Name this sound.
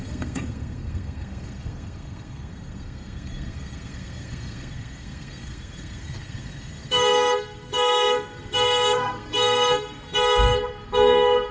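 car alarm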